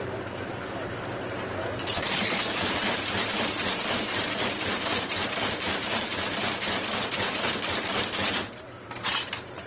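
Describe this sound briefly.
Broom-sewing machine stitching a corn broom.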